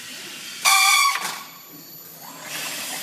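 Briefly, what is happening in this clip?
Pneumatic part loader of a Titan CNC roll-bending machine.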